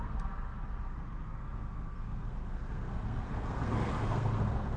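A car driving, heard from inside the cabin: steady low engine and road rumble that grows louder in the second half.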